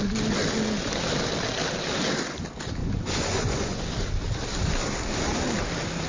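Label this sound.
plastic bag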